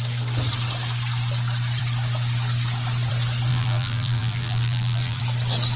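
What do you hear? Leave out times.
Vintage Frigidaire top-loading washing machine filling, water rushing into the tub in a steady hiss.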